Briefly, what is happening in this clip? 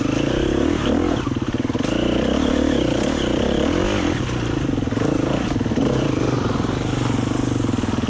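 Enduro dirt bike engine, heard close from the rider's helmet camera, revving up and down as the bike rides a rough trail.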